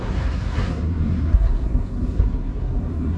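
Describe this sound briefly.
Volvo 235EL excavator's diesel engine and hydraulics running, heard from inside the cab, with the pump note shifting as the machine moves. A few short knocks and clatters come through now and then.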